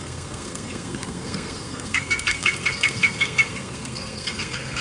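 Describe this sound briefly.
T-bone steaks sizzling on a hot grill under a steady low hiss.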